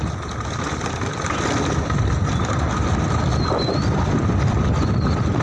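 A motor vehicle driving along a rough dirt road: steady engine and road rumble, getting louder about one and a half seconds in.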